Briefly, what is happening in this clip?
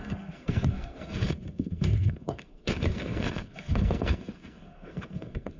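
Rummaging through a cardboard box of crumpled paper and small plastic items.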